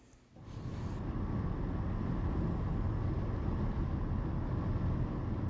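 Steady low road and engine rumble heard from inside a moving car, starting about half a second in after a brief hush.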